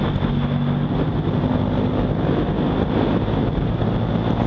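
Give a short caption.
Honda Monkey 125's single-cylinder four-stroke engine running under way, its pitch climbing and dropping several times as the bike accelerates and changes gear.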